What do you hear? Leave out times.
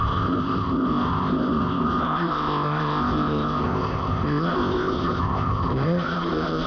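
Yamaha dirt bike engine running under way, heard close up from on the bike, its pitch climbing and dropping again and again as the throttle is opened and eased off.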